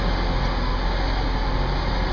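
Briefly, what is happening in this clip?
Off-road vehicle's engine running low and steady as it crawls over a rocky trail, with wind buffeting the microphone.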